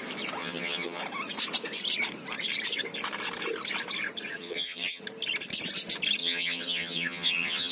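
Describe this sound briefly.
Budgerigars chirping and chattering steadily, a dense stream of quick high calls overlapping without pause.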